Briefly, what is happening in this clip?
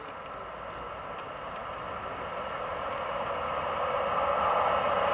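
Passenger train hauled by an electric locomotive, approaching and passing at speed.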